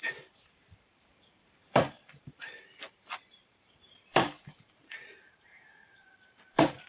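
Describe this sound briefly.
Heavy splitting maul striking a large log seated in stacked tyres.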